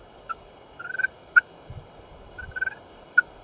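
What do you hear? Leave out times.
Slate turkey call in a wooden pot, played with a wooden striker.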